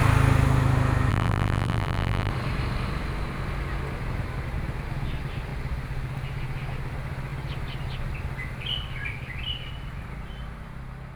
Small village, In the tree, Birdsong, Crowing sound, Traffic Sound
4 September 2014, ~18:00